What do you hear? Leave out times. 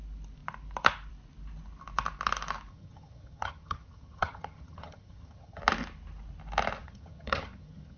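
A person biting into and chewing white chalk: a run of sharp, dry crunches.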